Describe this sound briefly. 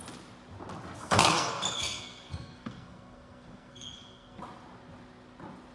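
Squash ball hit hard with racquets and off the court walls.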